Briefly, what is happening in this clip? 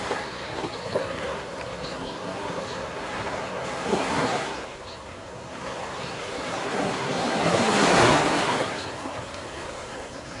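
Soft ocean waves washing in.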